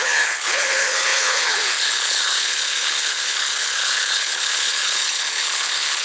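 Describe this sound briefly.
Tractor engine running as the front-end loader bucket is lowered.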